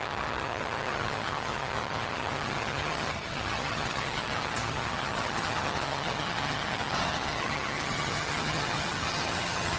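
City street traffic: a steady wash of passing vehicles. About halfway through a low engine rumble comes in and grows stronger, as of a large vehicle idling or passing close by.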